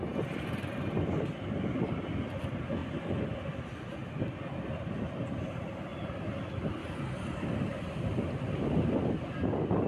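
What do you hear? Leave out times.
Steady rumble of a vehicle in motion on a road: engine running, with road noise and wind buffeting the microphone.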